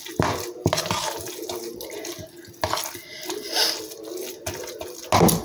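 Spoon scooping soft mashed-potato mixture out of a plastic bowl: wet scraping and squelching, with a few sharp knocks of the spoon, the loudest just before the end.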